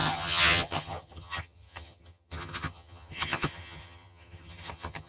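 Paper being handled at a craft table: a loud burst of paper rustling at the start, then scattered light rustles and taps.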